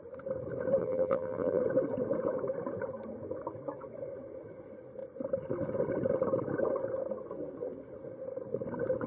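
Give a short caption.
A scuba diver breathing through a regulator underwater.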